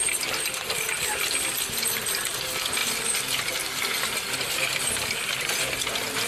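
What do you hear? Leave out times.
Heavy horses' harness and trace chains clinking and jingling continuously as the team pulls a horse-drawn plough through the soil.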